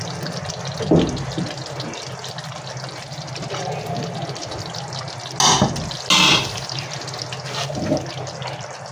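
Metal slotted spatula scraping and clanking against a large aluminium pot while spreading parboiled rice in a layer. There is a sharp clank about a second in and two louder ones a little after the middle, over a steady low hum.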